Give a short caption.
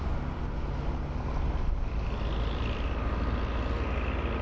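Several diesel farm tractors driving past one after another, their engines running steadily.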